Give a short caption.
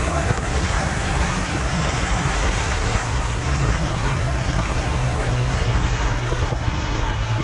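Yamaha FJR1300 motorcycle riding at road speed: steady wind rush on the microphone over the inline-four engine's drone.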